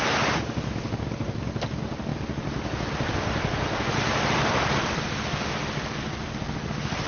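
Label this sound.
ocean waves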